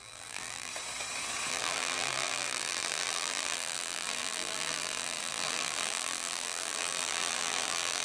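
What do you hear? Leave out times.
Cordless drill running steadily under load, its bit cutting into a worn bolt hole in the tractor's block to take a threaded repair insert.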